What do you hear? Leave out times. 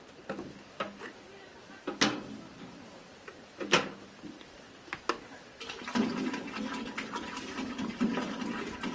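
Several sharp knocks of cookware.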